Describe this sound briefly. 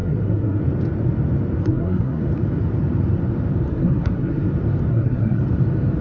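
Steady cabin noise inside a Boeing 737-900ER on approach, heard from a window seat over the wing: a deep, even drone of the CFM56 engines and the airflow.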